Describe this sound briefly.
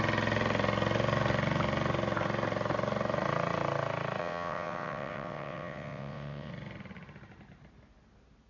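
A Honda 70 pit bike's small single-cylinder four-stroke engine, running on a freshly rebuilt top end with a new piston.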